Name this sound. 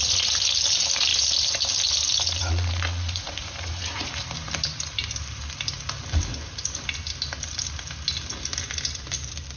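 frying egg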